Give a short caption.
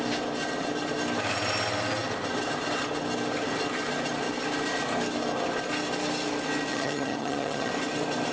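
Drill press running, its twist drill boring into a metal clamp body held in a vise: a steady motor hum under dense cutting noise.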